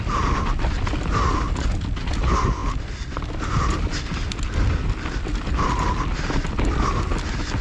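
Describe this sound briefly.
Mountain bike clattering and rattling over a rough, rutted trail, with steady rumbling wind on the microphone.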